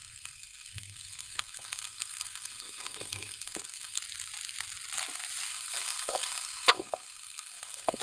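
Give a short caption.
Fried rice sizzling in a hot pan while it is stirred, with frequent sharp knocks and scrapes of the utensil against the pan; the rice is being fried until dry.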